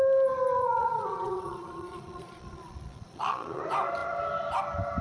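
A dog howling: one long howl held and then falling away in steps, and a second howl starting about three seconds in.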